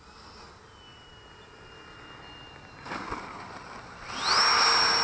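Whine of an RC MiG-17 model's electric ducted fan, faint at first as the jet runs low along the runway. About three and a half seconds in, the throttle opens for the climb-out of a touch-and-go: the whine glides sharply up in pitch and gets much louder, then holds steady and high.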